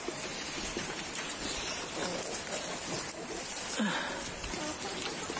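Steady rain falling, an even hiss throughout, with a few faint knocks and one short sound that falls in pitch about three and a half seconds in.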